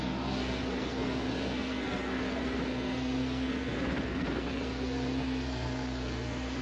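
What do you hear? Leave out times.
Compact excavator's diesel engine running steadily.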